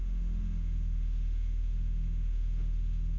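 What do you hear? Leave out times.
1997 Rover Mini Cooper MPI's 1275 cc A-series engine running at idle.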